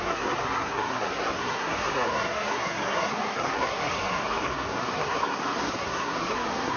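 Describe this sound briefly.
Steady, loud rushing hiss of outdoor ambient noise.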